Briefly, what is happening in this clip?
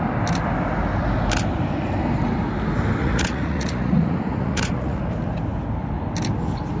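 Street traffic: a vehicle accelerating.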